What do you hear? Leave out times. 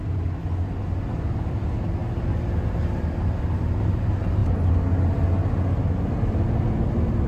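Front-engined Hino AK diesel bus engine running under way, heard from the front of the cabin as a steady low drone whose engine tones slowly rise and fall in pitch.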